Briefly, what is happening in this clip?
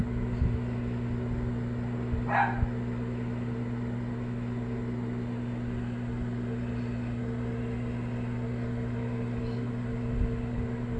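A steady low mechanical hum.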